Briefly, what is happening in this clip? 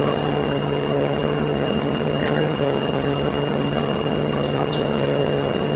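Steady outdoor street noise.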